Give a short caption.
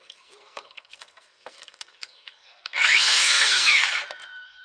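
Dry tree branches rustling and clicking as they are handled and laid on a wooden table.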